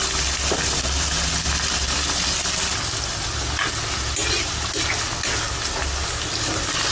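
Diced firm tofu sizzling as it fries in oil in a pan, stirred with a metal spoon that clicks sharply against the pan four times around the middle.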